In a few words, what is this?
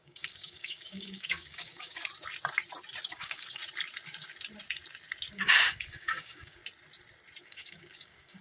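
frying oil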